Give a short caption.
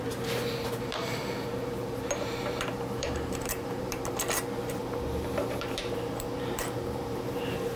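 Sharp metallic clicks and clinks of a 1/4-20 hand tap and its tap wrench being worked and handled in a steel part clamped in a drill-press vise.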